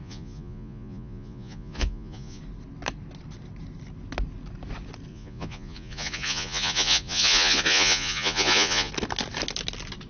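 A few light clicks of trading cards being handled, then about six seconds in a Bowman Jumbo foil card pack torn open, its wrapper crinkling loudly for about four seconds.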